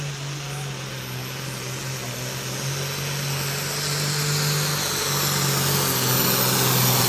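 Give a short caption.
Super Sport class pulling tractor's diesel engine running flat out under load as it drags the weight sled, holding a steady note and getting louder.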